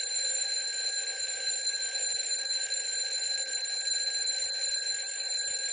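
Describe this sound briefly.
Junghans twin-bell mechanical alarm clock ringing without a break, its hammer striking rapidly between the two metal bells on top to give a steady, high metallic ring.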